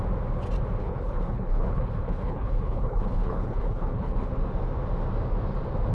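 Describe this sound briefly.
Inside the cabin of a 2013 Audi Q3 2.0 TDI four-cylinder diesel cruising on a motorway just under 70 mph at about 2000 rpm: a steady low rumble of road and tyre noise with engine hum.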